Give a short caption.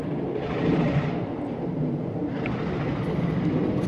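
Alco diesel locomotive approaching with a ballast train, its engine rumbling steadily.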